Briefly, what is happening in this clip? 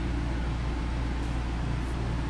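Steady low hum of an air conditioner running in the small cabin.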